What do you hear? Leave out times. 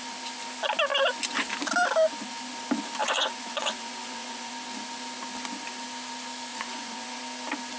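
Small parts of a Fitbit Charge 3 being handled and slid back together by hand.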